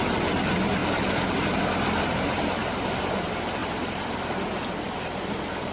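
Fast-flowing floodwater rushing across a road in a steady, noisy torrent, easing a little in loudness over the seconds.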